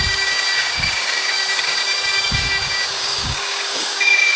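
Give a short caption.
Hand-held rotary tool spinning a carbide burr against olive wood, a steady high whine with short dips as the burr bites.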